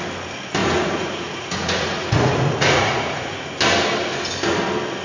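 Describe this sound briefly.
Motorised scrap-metal kinetic sculpture in the manner of Jean Tinguely running.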